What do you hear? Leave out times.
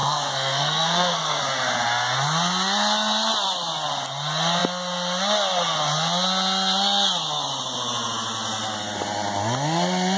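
Two-stroke chainsaw engine running fast.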